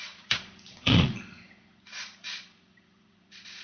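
A short click, then a louder dull thump about a second in, over a faint low hum, with a few faint soft rustles after.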